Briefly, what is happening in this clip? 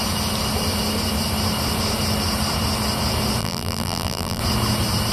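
Steady, high-pitched chirring of insects over a constant faint hiss, with no distinct events.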